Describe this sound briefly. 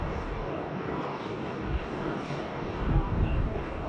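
Jet engines of a Boeing 767-300 airliner running steadily as the plane rolls along the runway and taxis.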